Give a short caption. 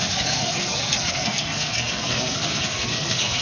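Water running steadily from a bathtub spout and splashing into the tub and onto a cat standing under the stream.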